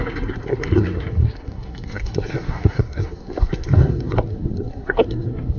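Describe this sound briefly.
Water sloshing and gurgling close to the microphone.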